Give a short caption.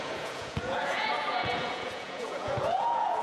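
A basketball bouncing on a hard indoor court floor as players dribble and shoot, with repeated sharp thuds throughout, over players' voices calling out.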